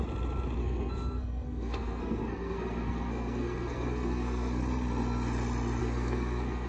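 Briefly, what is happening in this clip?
John Deere 35G compact excavator's diesel engine running steadily as the machine tracks about.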